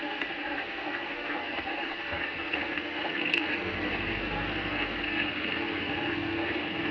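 Metal lathe running with its chuck spinning, a steady whirring hum.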